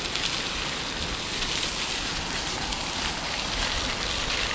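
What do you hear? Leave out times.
Mountain bike tyres rolling over a sandy dirt path: a steady, crackly hiss.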